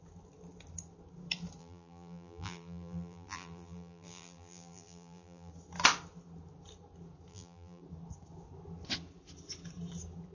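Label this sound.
slime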